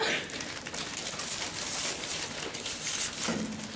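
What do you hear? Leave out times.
Handling noise at a lectern.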